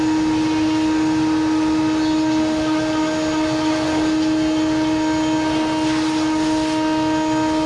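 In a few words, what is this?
panel saw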